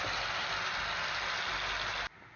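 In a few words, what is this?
frying food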